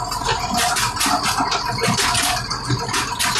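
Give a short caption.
Deutz tractor heard from inside its cab while driving: a steady engine hum and whine with frequent irregular rattles and clicks as it moves down a rough lane.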